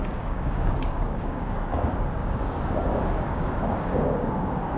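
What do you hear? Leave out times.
Steady wind rush on the microphone and tyre rolling noise from a mountain bike ridden on a paved path, with road traffic passing on the highway bridges overhead.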